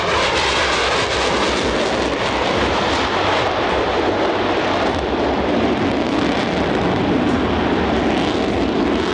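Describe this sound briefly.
Jet noise from a Sukhoi Su-30MKM fighter's twin engines as it flies past in a display manoeuvre.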